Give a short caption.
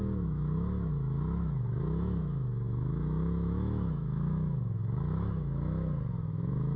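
Off-road vehicle engine revving up and down over and over as it is driven over rough ground, with rattling and clattering from the machine.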